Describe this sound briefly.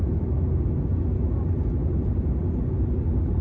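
Steady jet airliner cabin noise during the descent: engine and airflow roar with a deep hum and a faint steady tone.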